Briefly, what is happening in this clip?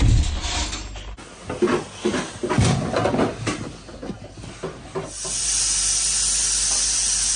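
Handling clatter as a large plastic bowl of seasoned meat is moved and set into a fridge: irregular knocks.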